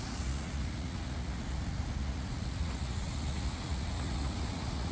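Steady wash of city road traffic mixed with the hiss of a fountain's jets splashing into its basin.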